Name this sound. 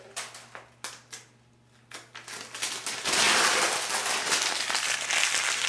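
paper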